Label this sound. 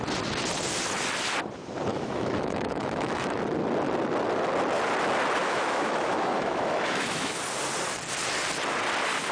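wind noise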